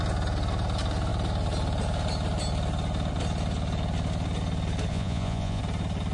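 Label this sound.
tractor engine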